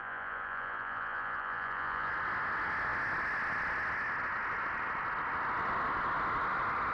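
Steady hiss and rattle of an N-scale model passenger train rolling past a camera car on the layout, heard through the camera car's small microphone; it swells about one and a half seconds in and then holds.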